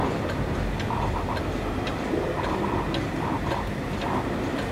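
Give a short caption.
A Hönes 8-day mechanical cuckoo clock ticking quietly and steadily as its pendulum escapement beats.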